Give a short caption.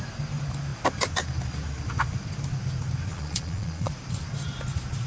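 Knife slicing aloe vera leaf into small pieces over a plastic pot of soil.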